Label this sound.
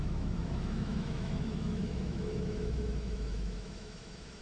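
car wash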